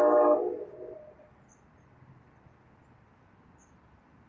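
Nathan K5LA five-chime air horn on a commuter-train cab car sounding a loud steady chord that cuts off about half a second in. Only quiet background hiss follows.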